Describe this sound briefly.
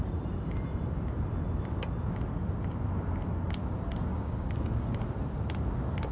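Steady low rumble of city traffic, with a scattering of faint, light clicks.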